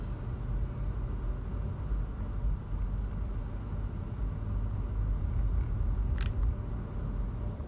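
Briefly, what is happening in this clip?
Steady low rumble of a car driving, heard from inside the cabin: engine and tyre noise.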